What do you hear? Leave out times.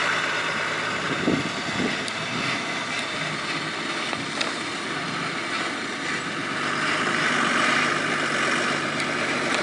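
Heavily loaded multi-axle diesel goods truck running under load on a rough road.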